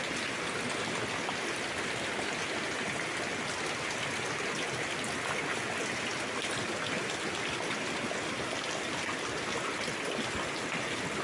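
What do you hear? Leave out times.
Steady rain falling: an even hiss with many single drops ticking through it.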